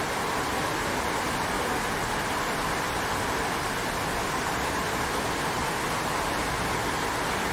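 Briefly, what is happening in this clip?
Steady heavy rain hissing.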